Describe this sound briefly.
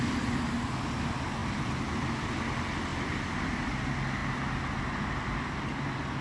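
Steady road traffic noise: passing cars and buses on a wet street.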